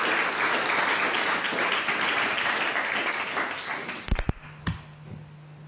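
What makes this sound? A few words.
audience applause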